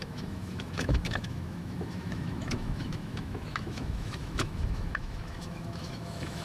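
A rubber-backed aluminium pedal cover being stretched and pressed onto a car's brake pedal: a handful of sharp clicks and taps with rubbing, and a brief rustle near the end, over a steady low hum.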